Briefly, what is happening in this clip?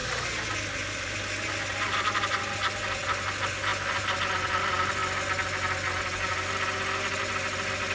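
BMW E92 328i's inline-six engine fires up and idles, with a steady high-pitched whine from the power steering pump running over it. The fluid has just been flushed, and the whine persists until the fresh fluid has worked its way through the system.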